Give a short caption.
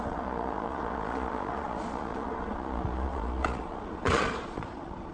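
Plastic lid of a thin-set mortar bucket being handled.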